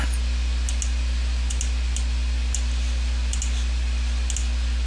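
Computer mouse clicking lightly, about ten clicks with some in quick pairs, over a steady low hum.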